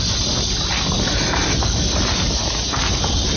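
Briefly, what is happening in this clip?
Car-wash snow foam sitting on a car's paint, fizzing with a faint steady hiss and scattered small crackles, with a few soft footsteps on wet pavement.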